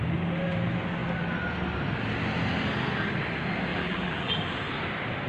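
Street traffic noise: a vehicle engine running close by with a wavering low hum, over a steady din.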